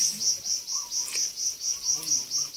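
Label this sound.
insect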